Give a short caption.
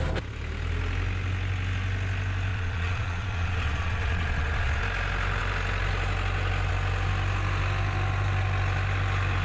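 International Harvester 784 tractor engine running steadily at low speed.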